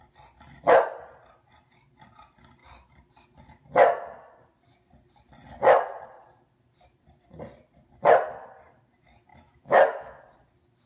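Bulldog barking: five loud single barks, spaced about two seconds apart, with a few softer ones between.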